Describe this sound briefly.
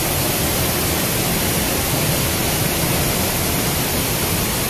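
Iguazu Falls waterfall: water pouring down in a loud, steady, even rush of noise.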